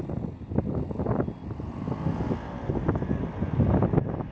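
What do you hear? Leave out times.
Wind buffeting the microphone: an irregular low rumble that rises and falls in gusts.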